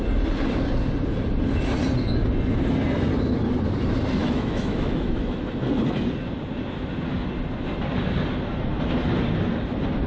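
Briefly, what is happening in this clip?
BNSF freight train rolling past, its rail cars clattering steadily over the rail joints.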